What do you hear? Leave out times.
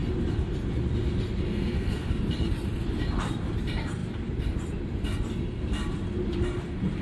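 Open-top hopper cars of a CSX freight train rolling past: a steady rumble of steel wheels on rail.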